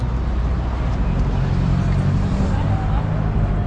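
Road traffic on a city street: vehicle engines running past in a steady low rumble, with people's voices close by.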